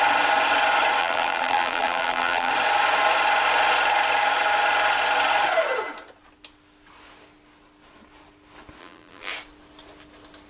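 The Emco Maximat V10-P's milling spindle runs with a steady whine as an end mill cuts a metal block. About five and a half seconds in, the spindle is switched off and winds down with a falling whine, leaving a faint low hum and a few light clicks.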